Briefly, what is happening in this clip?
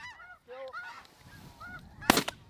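Snow geese calling overhead, a steady chorus of many overlapping high honks, with wind rumbling on the microphone. Two volleys of shotgun fire cut through it.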